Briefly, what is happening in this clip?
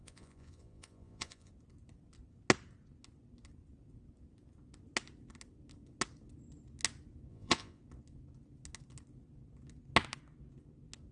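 Wood fire of logs and green conifer boughs crackling in a steel fire ring, with irregular sharp pops, a few much louder, over a faint low rumble.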